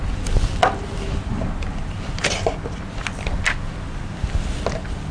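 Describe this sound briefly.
A few scattered light taps and knocks of hands and paper on a whiteboard chart, over a steady low room hum.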